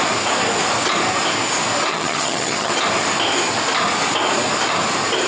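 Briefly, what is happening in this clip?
Large reciprocating steam engine of the tug ST Cervia running steadily: a regular, repeating clank of the moving parts over a steady hiss of steam.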